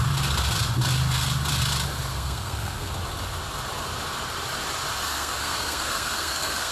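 Model trains and slot cars running on a layout: a low motor hum with rattling clicks that fades out about one and a half seconds in, leaving a steady hiss.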